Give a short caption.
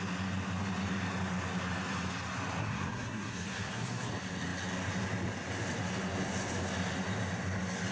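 The twin CFM56-7B turbofans of a Boeing 737-800 running at low taxi power. The steady jet hum and hiss carries on evenly as the airliner taxis.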